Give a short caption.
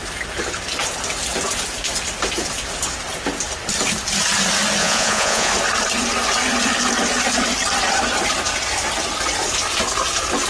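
Steady light patter of rain.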